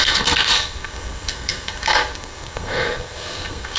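Computer keyboard keystrokes typing a command line: a quick run of several key taps in the first second, then a single stronger tap about two seconds in, and another tap near the end.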